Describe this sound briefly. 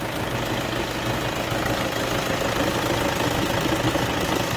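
Toyota D-4D common-rail diesel engine idling steadily.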